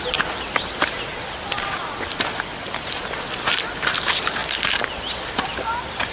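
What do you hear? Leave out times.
Footsteps scuffing and tapping irregularly on bare granite as people walk uphill over rock, under a faint steady high-pitched tone.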